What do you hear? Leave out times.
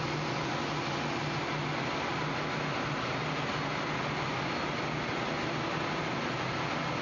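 Steady din of running machinery in a ship's engine room.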